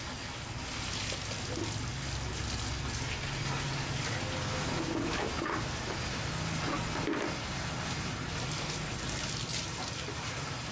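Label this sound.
rooster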